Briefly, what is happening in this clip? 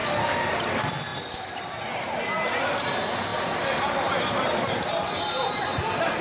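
Indoor volleyball rally in a large, echoing hall.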